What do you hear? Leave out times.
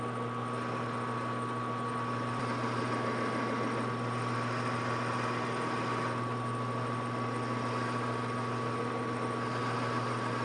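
Metal lathe running under power with the chuck spinning while a V-shaped tool cuts a thread relief groove into the bar.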